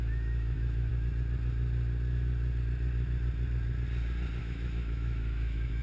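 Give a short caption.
Honda CBR1100XX Blackbird inline-four motorcycle engine running steadily as the bike rolls slowly through traffic.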